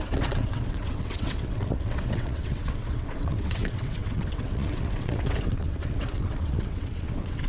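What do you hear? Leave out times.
Wind rushing over the camera microphone during a mountain bike ride, a steady low rumble, with scattered sharp clicks and clatters from the bike on rough trail.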